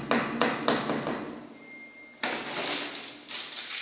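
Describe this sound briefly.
Tools and fittings being handled: a quick run of clicks and knocks.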